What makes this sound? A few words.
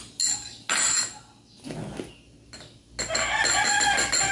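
rooster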